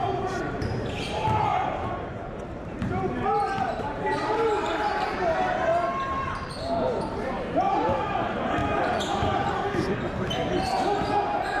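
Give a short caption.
Basketball bouncing on a hardwood gym floor amid a crowd of many voices talking and shouting, echoing in a large gymnasium.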